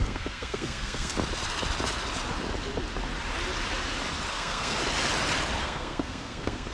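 Footsteps crunching in snow under a rushing hiss that builds, is loudest about three and a half to five and a half seconds in, then drops away.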